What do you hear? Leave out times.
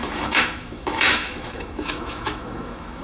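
A kitchen knife slicing ginger on a wooden cutting board.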